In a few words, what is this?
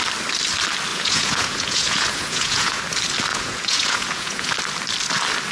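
footsteps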